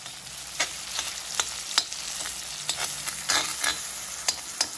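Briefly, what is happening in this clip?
Onions and tomatoes sizzling in hot oil while a steel perforated ladle stirs and scrapes them round a wok-shaped pan, with irregular sharp clicks as the ladle knocks the pan. The tomatoes are being fried soft enough to mash into the onions.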